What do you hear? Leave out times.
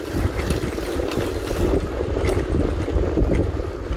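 Riding a bicycle.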